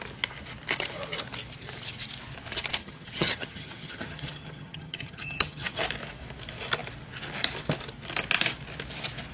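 Crinkling packaging with irregular light clicks and taps as small party-favour items are handled and packed into treat bags.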